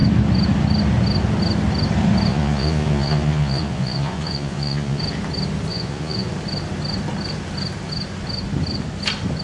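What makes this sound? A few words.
car engine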